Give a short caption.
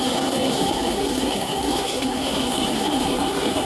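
Light taps and clicks as ground coffee is knocked from a dosing cup into an espresso brew chamber.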